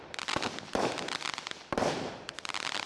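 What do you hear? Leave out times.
Cutting Edge Fireworks' Death Rattle firework going off.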